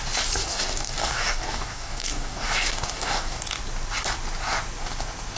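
Pages of a hardcover photobook being flipped and handled: faint, scattered paper rustles and flicks, with a sharper snap right at the start.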